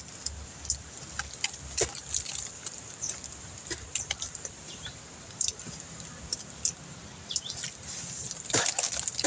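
Teeth biting and tearing at hard bark on a thin tree trunk: faint, scattered clicks and scrapes, with a few louder sounds near the end as a strip of bark comes away.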